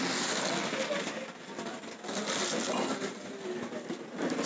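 Rustling and scraping handling noise on a phone microphone as it is carried and swung, with faint voices in the background.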